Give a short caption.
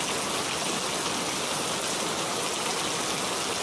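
Steady rain falling: an even hiss of drops with small scattered ticks, unchanging throughout.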